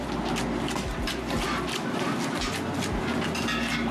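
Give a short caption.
Samosa dough being kneaded by hand in a steel bowl: many short knocks and thuds over a steady kitchen hum.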